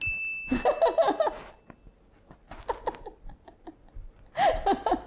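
A woman laughing in short bursts, with a steady high tone sounding for about two seconds near the start.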